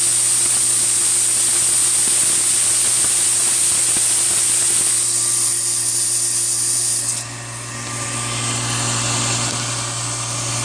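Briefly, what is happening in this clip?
Tormach PCNC 1100 CNC mill engraving copper: a steady spraying hiss from the coolant nozzle over a steady hum from the machine.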